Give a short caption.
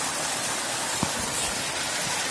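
Small waterfall, thin streams of water spilling over a stone wall into a shallow pool, making a steady rushing splash.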